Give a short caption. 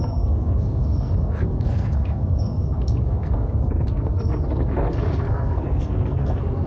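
Water lapping and trickling around a kayak moving over calm water, with a low rumble underneath. A small bird repeats short, high, thin calls.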